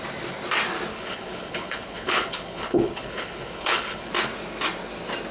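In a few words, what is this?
chopsticks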